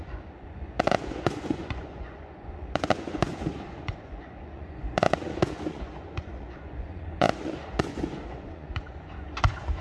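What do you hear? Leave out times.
Fireworks display.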